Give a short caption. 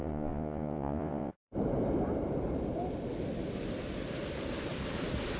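Steady rush of a mountain torrent's water in the canyon.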